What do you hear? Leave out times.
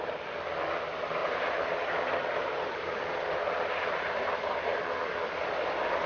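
US Coast Guard MH-60T Jayhawk helicopter hovering low over the water: a steady, loud din of main rotor and turbine engines that holds even throughout.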